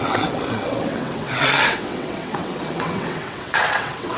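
A person breathing close to the microphone, with one audible exhale about one and a half seconds in.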